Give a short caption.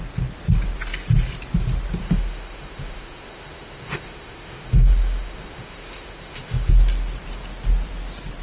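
Irregular low thumps and knocks from an angler stepping, kneeling and shifting on a bass boat's front deck, carried through the hull to the deck-mounted camera, with a few light clicks from handling a landing net.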